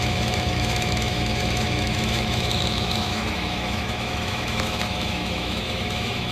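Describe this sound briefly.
Old Broan ceiling bathroom exhaust fan running loudly and steadily: a low motor hum with a thin steady whine above it over the rush of air.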